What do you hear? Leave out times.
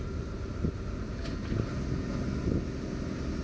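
Excavator-mounted vibratory hammer rig for driving concrete sheet piles running steadily with a dense, even drone.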